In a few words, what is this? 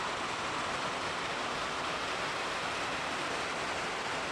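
wind and water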